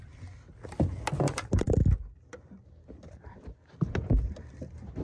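Irregular knocks, thumps and rattles of a netted fish and gear being handled in a small fishing boat. They are loudest in a cluster about two seconds in, with another heavy thump near four seconds.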